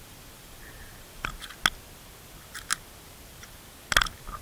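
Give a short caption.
Small ticks and knocks of fishing tackle against an underwater camera housing.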